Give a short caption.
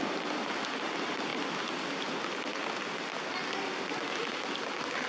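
Rain pattering: a steady hiss dotted with many small, irregular drop ticks.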